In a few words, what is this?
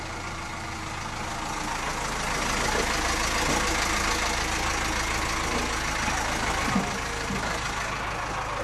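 backhoe loader engine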